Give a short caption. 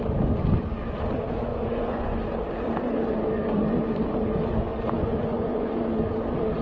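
Steady riding noise from an electric bike on the move: wind on the microphone and tyre rumble, with an even hum that holds one pitch.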